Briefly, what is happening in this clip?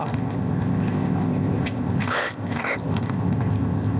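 Water splashing and sloshing as a plastic shipping bag of fish is emptied into a plastic bucket.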